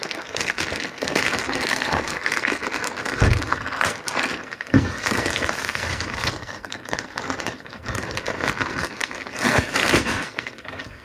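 Clear plastic sleeve crinkling and crackling as it is handled and pulled off a rolled canvas, with one sharp crack about three and a half seconds in.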